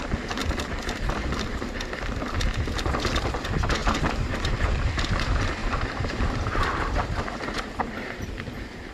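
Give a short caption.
Mountain bike riding fast down a rough dirt downhill trail: continuous clattering and rattling of the bike over roots and rocks.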